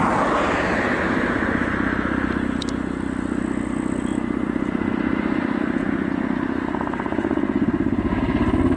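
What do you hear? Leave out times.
Kamov Ka-52 attack helicopter in flight: a loud, steady drone from its coaxial rotors and twin turboshaft engines.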